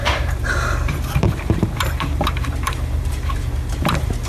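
A few light clicks and taps, with one sharper knock about one and a half seconds in, over a low steady hum: things being handled and pushed inside a refrigerator.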